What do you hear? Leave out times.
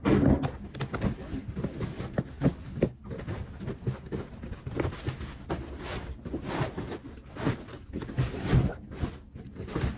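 A couple of light clicks in near quiet.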